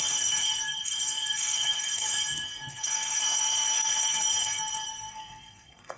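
Sanctus bells, a cluster of small altar bells, shaken at the elevation of the consecrated chalice. They ring in three long peals with short breaks about a second and two and a half seconds in, then die away near the end.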